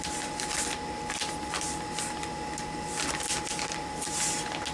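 Light, irregular taps of a fingertip and fingernails typing on a smartphone's touchscreen keyboard, about fifteen quick ticks with a few louder ones.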